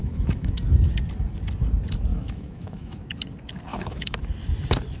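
Wind rumbling on the microphone, with close, crisp clicks of grilled squid being chewed and handled right by it. A short hiss comes about five seconds in.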